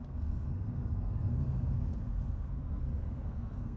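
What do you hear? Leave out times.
Car driving along, heard from inside the cabin: a steady low rumble of engine and road noise.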